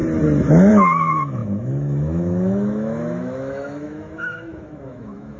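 Car engine revved hard in quick blips, then accelerating away, its note dipping and then rising steadily as it fades. A brief high squeal about half a second in.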